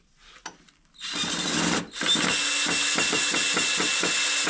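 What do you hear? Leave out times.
Scattered clicks and knocks of handling wood and screws.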